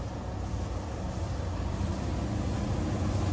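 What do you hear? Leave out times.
Steam locomotive hauling a train, approaching and drawing close, growing steadily louder as it nears.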